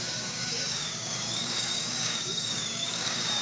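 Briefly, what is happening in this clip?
Blade mCP X micro collective-pitch RC helicopter in flight: a high-pitched whine from its small electric motors and rotors that wavers slightly up and down in pitch.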